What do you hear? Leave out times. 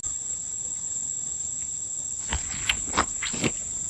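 Steady, high-pitched drone of forest insects.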